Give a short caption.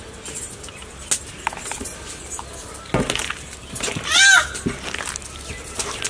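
A single short animal call.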